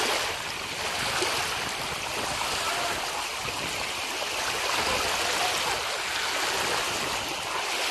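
Small waves lapping and washing over a stony river shoreline, a steady wash that rises and falls gently.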